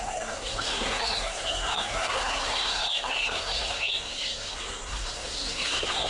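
Small birds chirping and whistling in many short rising and falling notes, over a faint background of lapping water.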